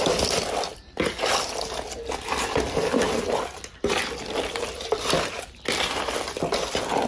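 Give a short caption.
Wooden spoon stirring a big aluminium pot of cooked crawfish and shrimp in sauce: irregular swishes as the shells are turned over, with frequent sharp clicks of shells and spoon against the pot.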